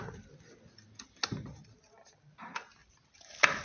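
Scattered light clicks and rattles of a chainsaw's chain and a screwdriver at the bar's tensioner as the chain is handled and tightened, with a louder, longer rattle near the end.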